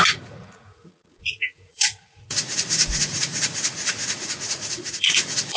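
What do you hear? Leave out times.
Sharp clicks and taps of small hard objects being handled, spaced out with quiet gaps.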